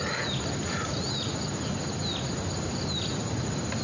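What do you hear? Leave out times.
Insects, crickets among them, chirring steadily in the field.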